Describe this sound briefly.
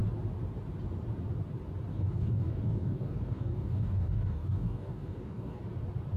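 Steady low road and engine rumble heard from inside a car cruising on a highway.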